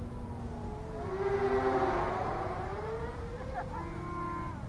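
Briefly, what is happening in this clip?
Whine of the small electric motors of radio-controlled aircraft flying overhead, several pitches gliding slowly up and down at once.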